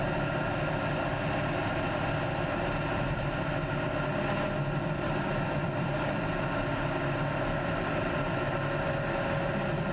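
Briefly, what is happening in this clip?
Race car's engine running at a steady speed on the open road, its pitch holding level throughout, over a constant rush of tyre and wind noise.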